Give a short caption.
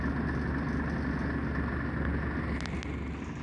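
Interior noise of a Scania city bus under way: the engine and drivetrain run steadily with a low hum.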